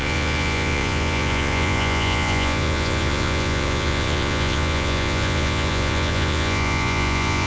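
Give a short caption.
Champion 4750/3800 portable generator engine running steadily under load.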